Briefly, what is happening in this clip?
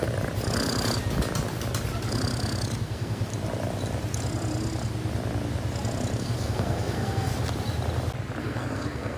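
Domestic cat purring steadily, a continuous low rumble.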